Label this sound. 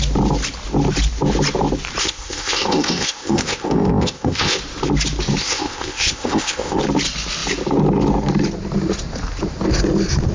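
breathing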